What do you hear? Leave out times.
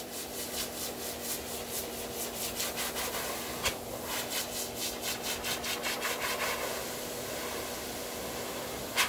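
High-velocity pet dryer running steadily, a motor hum under the rush of air, as its blast is worked through a Great Pyrenees' thick coat.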